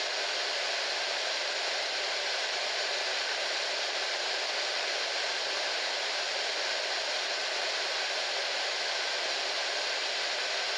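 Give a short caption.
Clock radio giving out a steady, loud static hiss.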